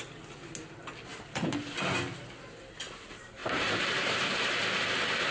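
Light metallic clicks and clatter from hands working the coil formers on a coil-winding machine. About two-thirds of the way in, a loud steady hiss starts suddenly.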